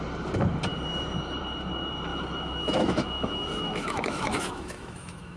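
Car running with steady cabin noise as it pulls into the wash bay, with a few clunks and a thin, steady high tone lasting about three seconds. The noise drops a little near the end.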